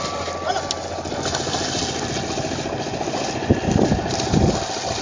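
A pair of bullocks and a plough splashing through flooded paddy mud, with a few louder splashes around three and a half and four and a half seconds in, over a steady outdoor hiss. A held high tone stops about half a second in.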